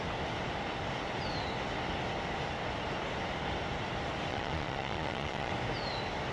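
Steady outdoor background rumble and hiss, with two short, high, falling chirps: one about one and a half seconds in, one near the end.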